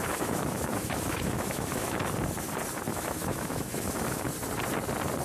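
Wind buffeting a microphone held out of a carriage window, in irregular gusts, over the running noise of a train hauled at speed by the Bulleid West Country class steam locomotive 34027 Taw Valley.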